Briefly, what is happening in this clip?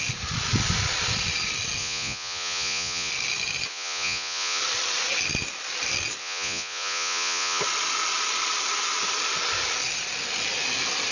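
Angle grinder grinding the steel of a chainsaw guide bar.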